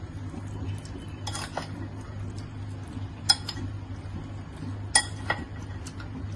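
Metal spoon stirring raw chicken in a thick yogurt marinade in a glass bowl, striking the glass several times with sharp, ringing clinks. A steady low hum runs underneath.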